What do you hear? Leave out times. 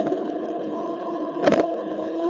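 Onewheel XR electric board rolling over a concrete sidewalk: a steady rumble from the tyre, with a faint motor whine that shifts in pitch as the speed changes.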